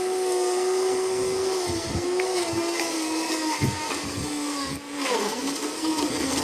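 Vitamix blender motor running at high speed, blending ice, fruit and spinach into a smoothie while the tamper is pushed down through the lid. Its steady whine sags briefly two or three times as the load shifts.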